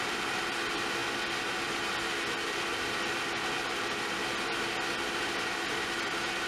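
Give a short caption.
Ultrasonic cleaning tank running with water flowing in from a pipe: a steady hiss with several held tones.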